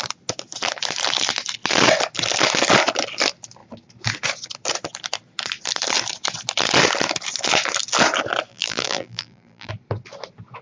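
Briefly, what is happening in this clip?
Crinkly wrapper on a Topps Finest trading card box being torn and crumpled off by hand: three long bursts of crackling with short pauses between.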